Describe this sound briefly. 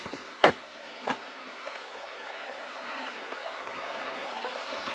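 Shallow creek water flowing steadily over rocks, with four sharp knocks.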